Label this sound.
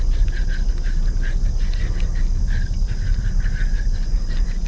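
insects and frogs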